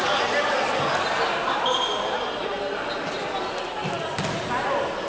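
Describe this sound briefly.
Indoor basketball game play echoing in a large hall: the ball bouncing on the hardwood court.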